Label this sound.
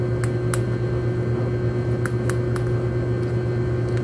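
hum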